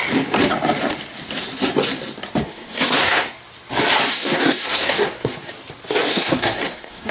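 Cardboard shipping box being handled while its packing tape is pulled and torn: irregular bursts of ripping and scraping, with a few knocks of the box on the table.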